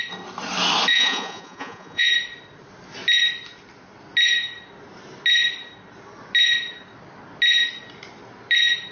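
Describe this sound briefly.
A Visonic wireless alarm panel sounds its entry-delay warning after a door magnetic contact is opened.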